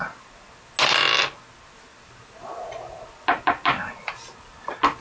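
Dice clattering on a tabletop: a short loud rattle about a second in, then a quick run of sharp clicks a few seconds later.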